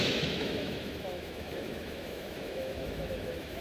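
A volleyball struck once, a sharp smack right at the start that echoes through the large hall for about a second.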